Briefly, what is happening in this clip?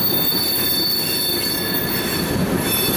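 Freight train of steel hopper cars rolling past: steady rumble and rattle of wheels on the rails.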